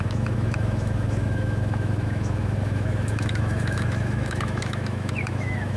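A vehicle engine idling with a low steady hum, with scattered sharp clicks and a brief bird chirp about five and a half seconds in.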